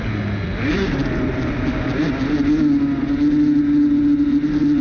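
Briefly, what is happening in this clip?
Dirt bike engine running under load while riding through long grass. Its pitch wanders.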